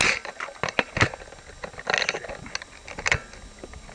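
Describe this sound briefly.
Carbine gunshots, single cracks and quick doubles, irregularly spaced.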